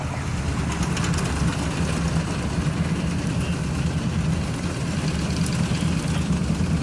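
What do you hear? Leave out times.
Pickup truck engine running at a steady low pitch under a rushing noise.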